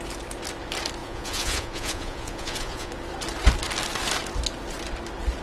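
Thin plastic bag crinkling and rustling as a jersey is pulled out of it, with a dull thump a little after three seconds in and a smaller knock near the end.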